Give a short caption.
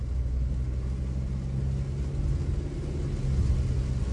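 Heavy downpour heard from inside a car's cabin: rain beating on the roof and windshield over the engine and road rumble.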